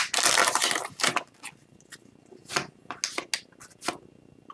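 A foil trading-card pack wrapper crinkles as the stack of cards is slid out of it. After about a second and a half it turns to short, dry, scattered flicks and slides as the cards are thumbed through one at a time.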